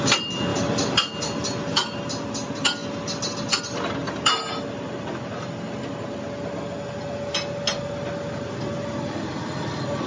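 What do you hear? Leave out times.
Drill press running as it bores holes in the steel centre disc of a rickshaw wheel rim: a steady motor hum with scattered sharp metal ticks and knocks.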